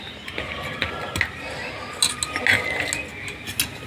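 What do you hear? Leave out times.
A steel spatula scraping and tapping in a plastic tiffin box as a soft biscuit mixture is pressed flat, with a few light clicks spread through.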